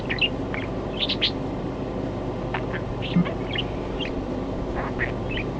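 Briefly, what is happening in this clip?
Pet budgerigar chattering in short, high chirps, many close together at times, as its head feathers are scratched by a finger.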